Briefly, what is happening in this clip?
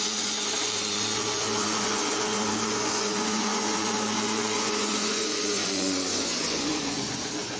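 2 HP VFD-driven 2x72" belt grinder running an 80-grit belt while an aluminium plate is ground against it: a steady motor hum under a hiss that shifts as the metal is worked, with a regular hammering knock each time a spot more than half a millimetre out hits the part.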